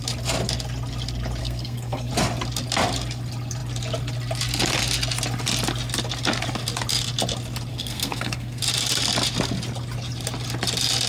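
Water moving and trickling in a turtle tank over a steady low hum, with scattered light knocks and rustles, busier about halfway through and near the end.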